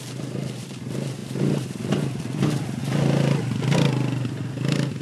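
ATV engine running steadily, with several short surges of throttle about every half second to a second.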